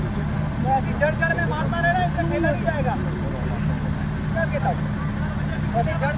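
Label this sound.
shouting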